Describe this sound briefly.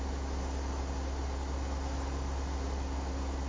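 Cessna 172SP's four-cylinder Lycoming engine and propeller running steadily, heard inside the cockpit as a loud, deep drone.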